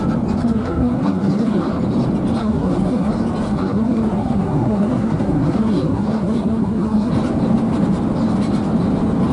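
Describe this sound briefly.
Steady drone of a coach cruising at speed, heard inside the cabin: low engine hum mixed with tyre and road noise, even in level throughout.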